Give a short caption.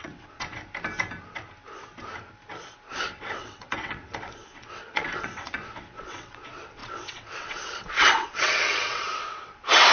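Irregular small metal clicks, taps and clinks as a disc brake caliper, its mounting bolt and washers are handled and fitted against the caliper bracket by hand.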